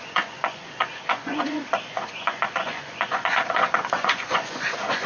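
A loose steel washer clicking against a mower-deck blade spindle shaft as it is rocked to and fro by hand, in short sharp clicks about three a second, quicker in the second half. The clicking is the play of a sloppy, oversized washer on the 3/4-inch shaft.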